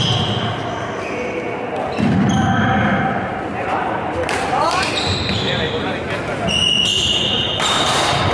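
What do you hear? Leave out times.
Badminton singles rally on a wooden indoor court: shoe squeaks and footfalls, with sharp racket strikes on the shuttlecock, echoing in the hall.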